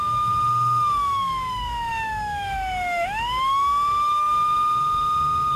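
Emergency vehicle siren wailing. It holds a high note, slides slowly down for about two seconds, sweeps quickly back up, and holds high again.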